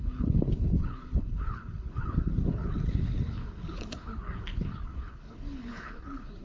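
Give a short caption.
Birds call over a quiet background.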